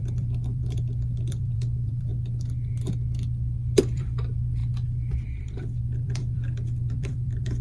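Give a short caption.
Small metallic ticks and clicks of a hand screwdriver backing out the small locking screw of a Martini Cadet rifle's breech block.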